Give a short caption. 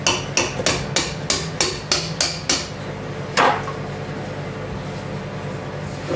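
A stand mixer's wire whisk knocked against the rim of its stainless steel bowl to shake off cake batter.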